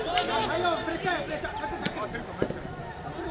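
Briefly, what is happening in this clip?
Rugby players shouting and calling to each other across the pitch, many overlapping voices with no clear words, broken by a couple of sharp short knocks.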